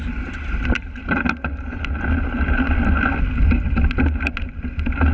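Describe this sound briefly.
Wind buffeting and rumbling on a bike-mounted action camera's microphone while riding a cyclocross course over rough, muddy grass, with frequent sharp knocks and rattles from the bike jolting over the ground.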